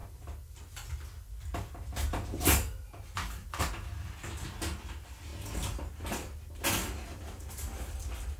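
Irregular knocks, clatters and rustling of things being handled and moved about, the loudest knock about two and a half seconds in, over a steady low hum.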